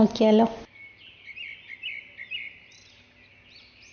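A voice speaking for under a second, then faint high chirping over a low hiss for the rest.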